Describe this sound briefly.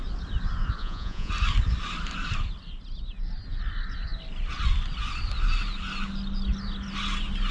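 Wildlife calling together: many short, overlapping chirping calls over a low rumble.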